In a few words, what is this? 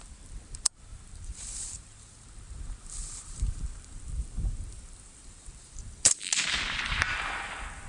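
rifle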